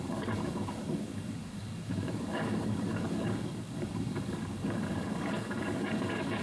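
Uneven rumbling vehicle noise with rattling surges, from a recorded video's soundtrack played over the car's audio system.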